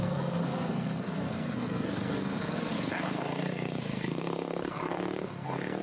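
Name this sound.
motorcycle engine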